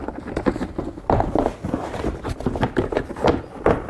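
The velour-covered insert piece of a truck door panel being lifted out and handled, making light rustling and a few sharp knocks. The loudest knocks come about a second in and near the end.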